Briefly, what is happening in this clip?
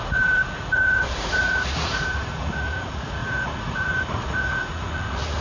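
Backup alarm of a reversing vehicle.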